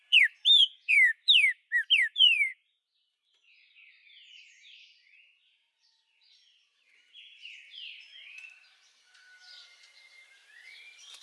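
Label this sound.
songbird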